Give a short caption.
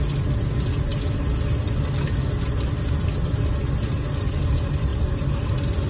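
Tap water running steadily from a faucet into a deep utility sink, with hands being washed under the stream.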